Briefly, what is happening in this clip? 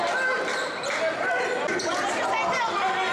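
Sounds of a basketball game in a gymnasium: a basketball bouncing on the hardwood floor, with many short squeaks and calls from sneakers, players and spectators overlapping throughout.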